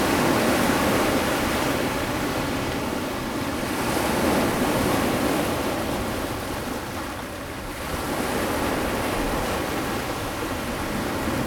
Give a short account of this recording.
Sound of the waves, Zoom H2n MS+XY